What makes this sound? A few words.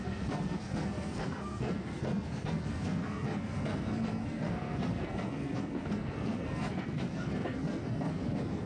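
steam locomotive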